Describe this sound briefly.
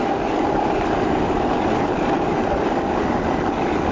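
Skateboard wheels rolling over road asphalt: a loud, steady rumble that does not break.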